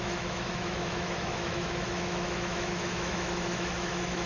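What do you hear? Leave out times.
Ferry's engines and machinery droning loudly and steadily through the enclosed cargo deck: a constant deep hum with a steady mid-pitched tone over it.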